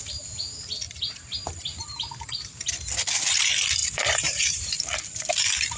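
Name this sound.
leaf rustling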